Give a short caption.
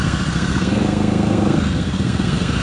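Supermoto motorcycle engine under way, its pitch climbing and falling again and again as the throttle is opened and closed through the gears.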